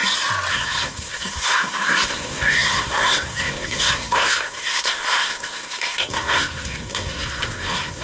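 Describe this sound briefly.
A spoon stirring and scraping through chopped onions, peppers and tomatoes in a heavy enamelled pot on a gas grill, the vegetables sizzling as they sauté. Irregular small clicks of the spoon on the pot.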